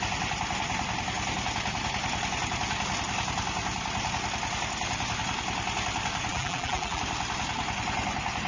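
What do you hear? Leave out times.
Single-cylinder diesel engine of a walk-behind power tiller running steadily under load, driving a front-mounted reaper through standing rice.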